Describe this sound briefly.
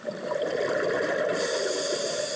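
Scuba diver breathing through a regulator underwater.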